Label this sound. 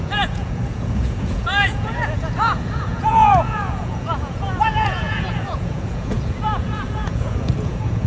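shouting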